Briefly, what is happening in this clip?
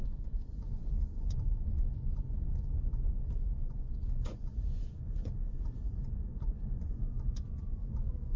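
Car engine and road noise heard from inside the cabin while driving: a steady low rumble.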